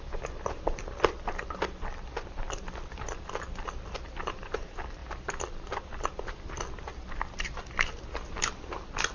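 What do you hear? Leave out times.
Close-miked chewing of a spicy kimchi-filled dumpling, with many small, irregular mouth clicks and soft crunches.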